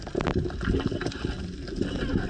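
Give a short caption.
Underwater sound of a speargun firing on a reef: scattered sharp clicks.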